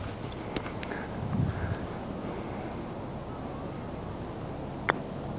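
Mostly quiet open-air background with a faint click about half a second in: a putter striking a golf ball on the green. A single sharp click comes near the end.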